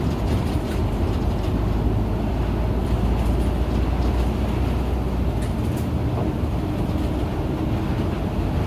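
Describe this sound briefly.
Isuzu Erga (KL-LV280N1) city bus heard from inside the cabin while driving.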